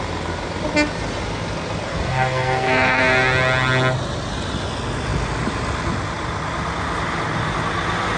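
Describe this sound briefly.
Diesel engines of heavy truck tractor units rumbling as they pull slowly past in a line, with air horns sounded several times.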